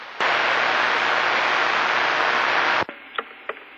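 CB radio receiver hiss: steady static begins about half a second in and cuts off suddenly about three seconds in, as a strong incoming station keys up and quiets it. A few faint clicks follow.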